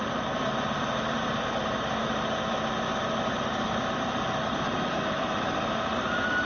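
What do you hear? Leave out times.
Kubota MX5800's 61 hp Kubota diesel engine running steadily as the tractor is driven and its loader raised.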